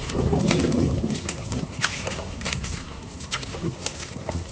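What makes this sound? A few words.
wind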